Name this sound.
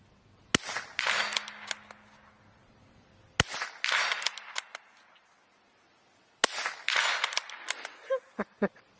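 gun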